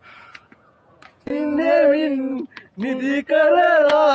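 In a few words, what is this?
singing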